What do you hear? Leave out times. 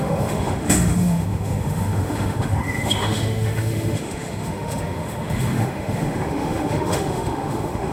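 Duewag MGT6D low-floor tram running past close by: a steady low rumble from its running gear, with a few sharp clicks as the wheels cross the track.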